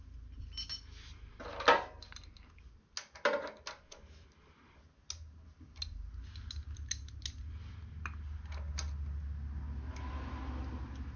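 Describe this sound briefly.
Metal hand tools and engine parts clinking and clattering, with a few sharper knocks, during work on a small engine's valve train.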